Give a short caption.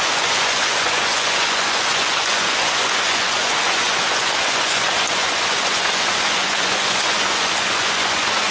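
Light rain falling steadily: an even hiss with single drops ticking here and there.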